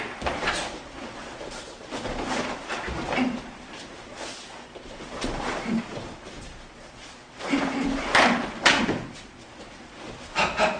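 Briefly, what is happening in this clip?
Karate shadow boxing in bursts of combinations with short pauses between: forceful exhaled breaths and grunts on the strikes, sharp snaps and slaps, and bare feet thudding and shuffling on a wooden floor.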